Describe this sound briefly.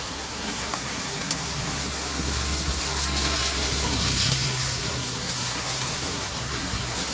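Road traffic passing on a wet street.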